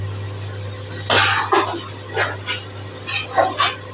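Two short coughs about a second in, then a few light scrapes and taps of a metal spatula stirring thick curry in a steel pot.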